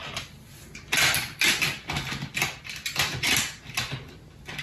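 Small plastic and metal clicks and clacks of an HO scale model locomotive and tender being fitted onto the track rails by hand, in an irregular string with the loudest about a second in.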